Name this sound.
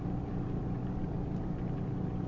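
engine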